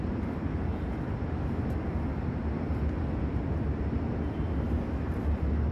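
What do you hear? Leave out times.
Steady low rumble of a large building site's background noise, with no distinct single events.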